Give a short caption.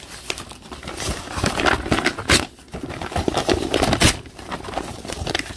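Paper being torn and crumpled by hand in irregular bursts, with a few sharp, loud rips.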